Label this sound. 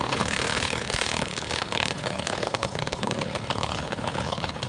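lawn mower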